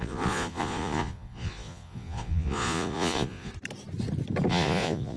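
Electrical wire being pulled through behind a car's plastic dashboard and pillar trim: uneven scraping and rustling of cable and plastic, with a few sharp clicks and knocks.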